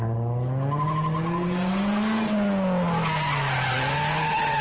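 Toyota GT86's flat-four engine revving as the car is driven hard through a cone course, with tyres squealing. The engine pitch climbs for the first couple of seconds, drops about four seconds in, then starts rising again.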